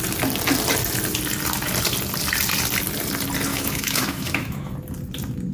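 Water sprinkling from a plastic watering can's rose onto potting soil in a large pot: a faint, steady hiss with fine crackle that stops near the end as the pour is halted.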